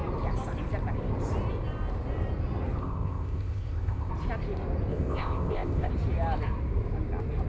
BiHu Park, Taipei City - in the Park
Elderly voice chat, Birdsong, Frogs sound, Aircraft flying through